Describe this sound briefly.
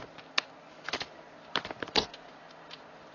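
A guinea pig moving right at the camera.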